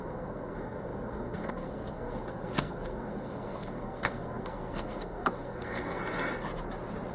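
Marchetti Tarot cards being handled on the table: one card is put down and the next drawn from the deck, with three sharp clicks of card edges and a brief sliding rustle near the end.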